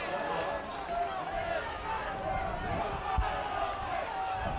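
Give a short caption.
Live pitchside sound of a football match: players' and spectators' shouts and voices throughout.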